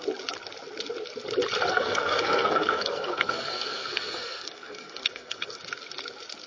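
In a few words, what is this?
water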